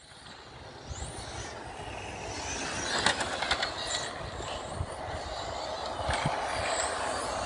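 Radio-controlled cars running on a track: high-pitched electric motor whines rising and falling as they accelerate and slow, over a steady outdoor rumble, fading in at the start.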